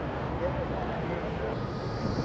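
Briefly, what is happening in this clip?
City street noise.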